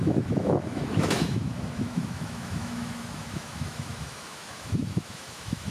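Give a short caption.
Wind buffeting an outdoor microphone, an uneven low rumble.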